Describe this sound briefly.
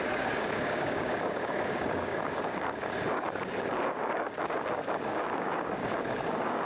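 Bobcat 751 skid steer's diesel engine running steadily.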